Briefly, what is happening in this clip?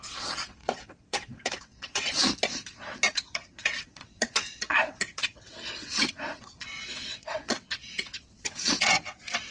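Metal fork and spoon clinking and scraping on a ceramic plate, with close-up chewing of noodles, in irregular short bursts.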